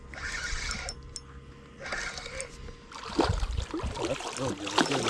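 Spinning reel cranked in short bursts as a hooked fish is brought in. From about three seconds in, the fish splashes and thrashes at the surface right beside the boat, and this is louder than the reeling.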